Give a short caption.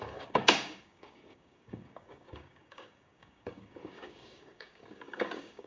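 Irregular plastic clicks, knocks and rattles as the main roller brush and its yellow brush-guard frame are fitted back into the underside of a robot vacuum.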